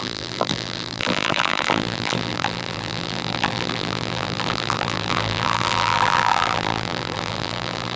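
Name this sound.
mallet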